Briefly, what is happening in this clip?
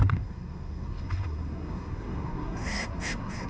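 Toothbrush scrubbing the carburetor parts of a Kawasaki TF22 two-stroke engine pump to clear dirt.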